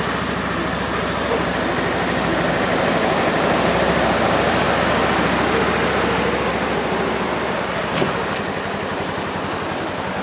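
Side-by-side UTV engine running steadily as the machine drives, with a couple of faint clicks.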